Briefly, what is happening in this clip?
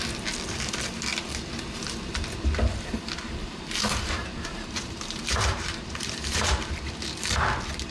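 Fresh spinach leaves rustling and crinkling as gloved hands gather and bunch them on a wooden cutting board.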